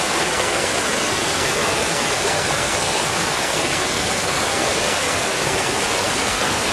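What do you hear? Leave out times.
Waterfall pouring over rocks and splashing into a pool close by, a steady, even rush of water.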